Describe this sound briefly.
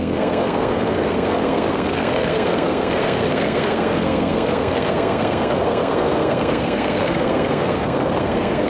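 KTM 620 LC4 single-cylinder four-stroke engine running under way on sand, mixed with wind rushing over the microphone.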